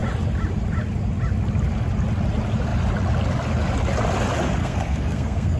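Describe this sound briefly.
Ocean surf over a steady low rumble.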